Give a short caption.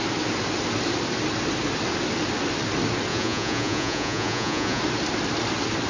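Heavy downpour: a steady rush of rain falling and splashing, with water streaming and pouring off roofs and slopes.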